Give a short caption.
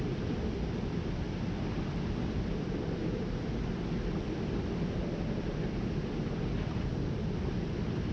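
Steady low rumbling noise with no clear tone or rhythm, unchanged throughout.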